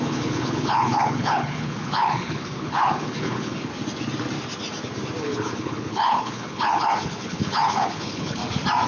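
Pug puppies giving short, high yaps and play barks as they tussle, in quick irregular clusters, with a pause of about three seconds midway.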